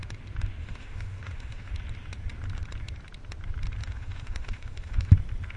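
Mountain bike descending a dirt trail at speed: tyres hissing over dirt and leaf litter, frequent small clicks and rattles from the bike, and wind buffeting the camera's microphone as a steady low rumble. A hard thump comes about five seconds in, through a fast bend.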